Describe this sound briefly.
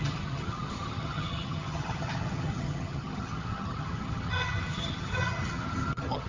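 Busy city street traffic: a steady hum of passing vehicles.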